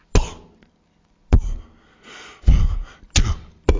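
Plosive pops: about five sharp puffs of breath on 'p' and 'b' sounds striking a close condenser microphone's diaphragm, each a sudden thud with a heavy low end that dies away quickly.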